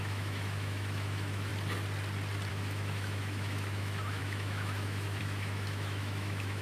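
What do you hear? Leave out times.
Rain falling as a steady hiss with scattered drop ticks, landing on a tarpaulin cover and wet paving, over a steady low hum.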